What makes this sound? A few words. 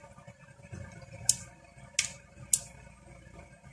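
button click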